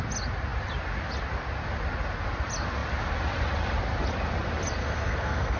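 Diesel locomotive hauling coaches on approach, its engine rumble slowly growing louder. A small bird chirps short falling notes every second or two over it.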